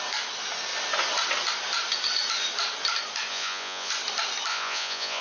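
Wooden mallet tapping a carving gouge through wood, the gouge cutting chips: a quick run of light, irregular taps with a scraping rustle under them.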